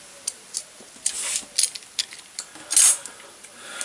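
Handling of charger-cable wires and a utility knife on a wooden desk: scattered small clicks and ticks, a brief scrape, and one louder sharp knock about three seconds in as a tool is set down.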